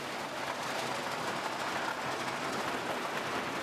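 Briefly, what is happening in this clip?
Kisan 57-inch maize sheller-dehusker running, a steady dense rattling rush of maize grain and cobs passing through and out of the machine.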